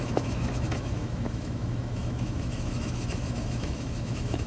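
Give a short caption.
Pencil scratching faintly on sketchbook paper as small strokes are drawn.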